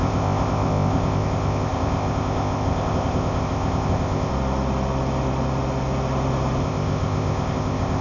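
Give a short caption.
Cessna 172SP's four-cylinder Lycoming engine and propeller droning steadily in flight, heard inside the cabin as a loud, even hum made of several steady tones.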